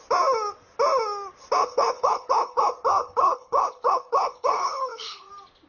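Rubber chicken squeeze toy squawked over and over. Each squawk falls in pitch. It starts with slower squawks, then speeds up to about four a second, and trails off near the end.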